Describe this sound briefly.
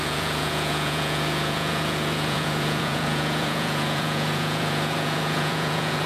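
Wood-Mizer LT40 hydraulic portable band sawmill running steadily at an even pitch while its band blade saws a board off a squared cant.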